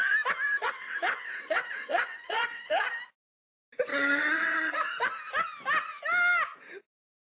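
Two separate laughs: the first a quick string of short "ha" bursts, about three or four a second, for some three seconds; after a brief silence the second runs about three seconds and ends on a drawn-out high note.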